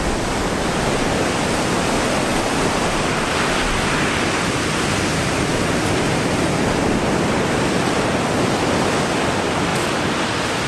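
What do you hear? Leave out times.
Lake Superior surf breaking along the shore as a steady wash of waves.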